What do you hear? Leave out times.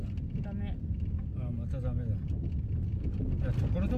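A car driving along a gravel dirt road, a steady low rumble of engine and tyres on loose gravel heard from inside the cabin.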